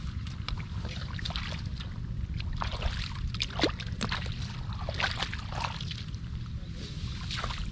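Shallow rice-field water sloshing and splashing in irregular bursts as someone works through it by hand, the loudest splash about halfway through. Under it runs a steady low rumble, likely wind on the microphone.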